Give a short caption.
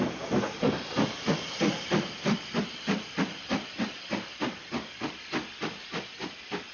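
Southern Railway Q class steam locomotive 30541 passing with a goods train, its exhaust beats coming in a fast, even rhythm of sharp chuffs with steam hiss.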